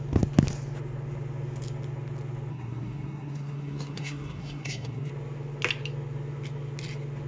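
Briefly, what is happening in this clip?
Hands handling the AirTag's cardboard box and paper inserts.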